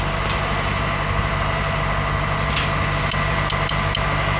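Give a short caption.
Mobile crane's engine running steadily while the crane holds a steel bridge girder.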